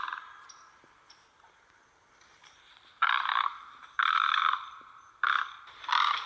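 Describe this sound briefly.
Great egret giving harsh, croaking calls.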